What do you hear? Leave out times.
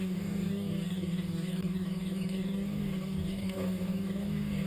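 XAircraft X-650 V4 quadcopter's electric motors and propellers humming steadily in flight, heard from the camera on the airframe. The pitch wavers up and down as the motor speeds change while it manoeuvres.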